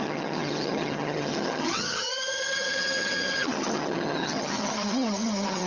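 Diatone Roma L3 FPV quadcopter's Xing 1404 4600kv brushless motors and props whining in flight, heard from the drone itself with a steady rush of air. The whine sweeps up steeply about two seconds in, holds for a second and a half as the throttle is punched, then drops away.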